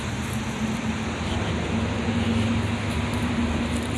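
Steady hum of a running engine, its pitch stepping up slightly about two seconds in, over a steady rush of outdoor noise.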